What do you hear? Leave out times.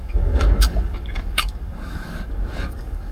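A metal spoon clicking and scraping in an opened tuna tin and in a plastic tub of multigrain rice, with chewing, as many short scattered clicks.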